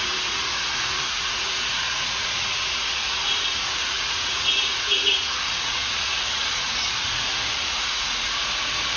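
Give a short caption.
Handheld hair dryer blowing steadily.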